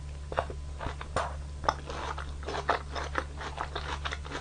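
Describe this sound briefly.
Close-miked wet chewing of soft fruit pieces in juice, with many small moist mouth clicks.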